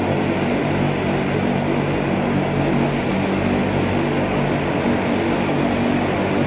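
Super Guppy Turbine's four Allison 501 turboprop engines running, a loud steady propeller drone with a thin high turbine whine above it.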